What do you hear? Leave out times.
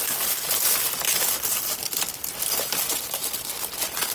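Thin plastic wrapping around a potted fern being cut with scissors and peeled off, crinkling and tearing in irregular bursts.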